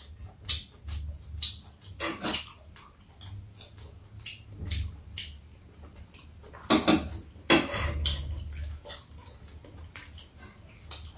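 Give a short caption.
Metal spoon and utensils clinking and scraping against a bowl and a metal tray during a meal: an irregular run of small clicks and knocks.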